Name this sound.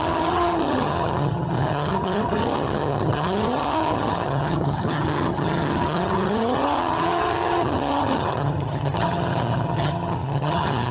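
car engine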